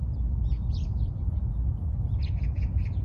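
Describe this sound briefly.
Small birds chirping in scattered short calls.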